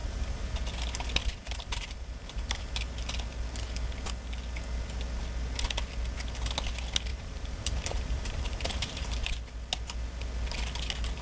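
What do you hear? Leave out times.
Computer keyboard being typed on in irregular runs of clicks, over a loud steady low hum.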